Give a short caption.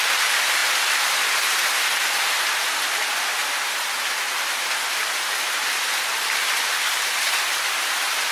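Wind rustling through tree leaves.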